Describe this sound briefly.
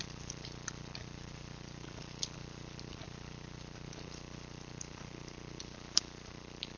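Steady hiss and low hum from a trail camera's microphone.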